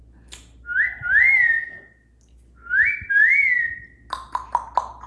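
Yellow-naped Amazon parrot whistling: two pairs of rising notes, each pair ending on a held tone, followed near the end by a quick run of sharp clicks.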